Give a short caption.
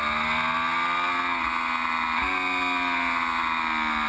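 Ducati Panigale V4's V4 engine revving at racing speed, its pitch falling and climbing again several times, with a few sudden jumps in pitch as it changes gear, under a steady rush of wind.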